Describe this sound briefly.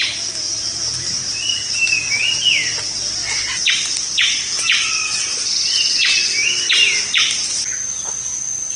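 Forest ambience.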